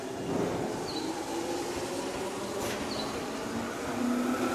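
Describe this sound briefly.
Tokyu 8500 series electric train pulling away: the whine of its field-chopper-controlled traction motors rises steadily in pitch as it accelerates.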